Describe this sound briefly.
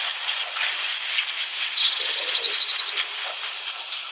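Forest-soundscape demo clip played through the Samsung Galaxy S9's AKG stereo speakers: birds chirping and insect-like buzzing, with many small clicks and rattles. The sound is thin, with no bass.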